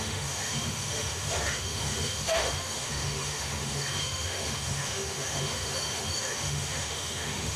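Prototype drum coffee roaster turning steadily, green beans tumbling and rattling inside the drum over a gas burner, with a low steady hum. A single sharp snap about two and a half seconds in.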